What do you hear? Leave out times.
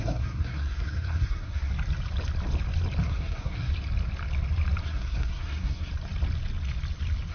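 Steady noise of running or trickling water, with a strong low rumble underneath.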